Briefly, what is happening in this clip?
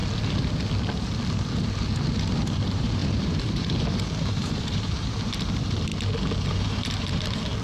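Steady wind buffeting and low rumble on the microphone of a bicycle-mounted camera riding over pavement, with a handful of short, sharp clicks and rattles scattered through.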